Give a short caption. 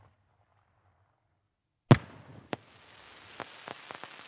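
A 3-inch aerial firework shell: a dull thump as it is launched from the mortar.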